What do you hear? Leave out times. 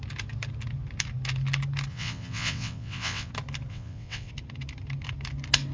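Plastic pieces of an intersecting-circles twisty puzzle clicking and rattling as its circles are turned by hand. The clicking is dense for most of the stretch.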